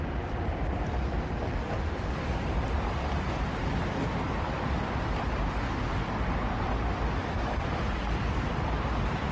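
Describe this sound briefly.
Steady road traffic noise, a low rumble under a hiss.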